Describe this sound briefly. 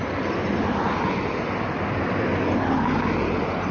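Buses and road traffic in a bus station.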